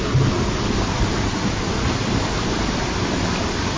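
Steady outdoor rushing noise, the kind made by flowing water and wind on the microphone, with a brief low thump about a third of a second in.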